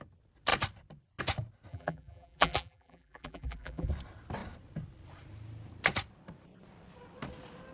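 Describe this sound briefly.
Pneumatic nail gun firing nails into pine pallet boards: about seven sharp shots, unevenly spaced, with quieter knocks of wood handling between them.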